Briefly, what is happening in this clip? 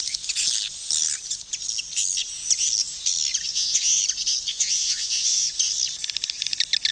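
Recorded swiftlet calls: a dense, continuous, high-pitched twittering of rapid chirps. This is the lure call played in swiftlet houses to draw the birds in to roost and nest.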